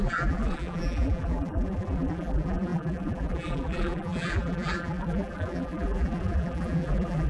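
Crow cawing: two runs of about four short caws, one at the start and one about three and a half seconds in, over a steady low rumble of city traffic. A thin steady high tone comes in near the end.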